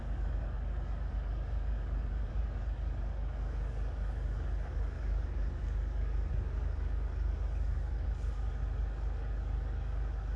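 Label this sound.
van engine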